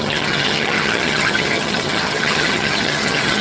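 Stinky tofu deep-frying in a wok of hot oil: a dense, crackling sizzle that sets in suddenly as the tofu goes into the oil and then holds steady.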